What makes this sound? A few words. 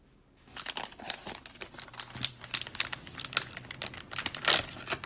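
plastic bag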